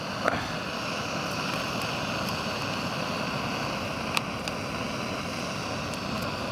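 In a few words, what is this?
camp stove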